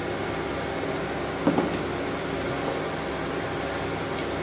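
Steady machine hum with several fixed tones. A short sound comes about one and a half seconds in, and there is light rustling of plastic wrapping around three and a half seconds in.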